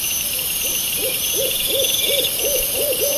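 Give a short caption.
Night insects, crickets, chirping and trilling steadily in even repeating pulses.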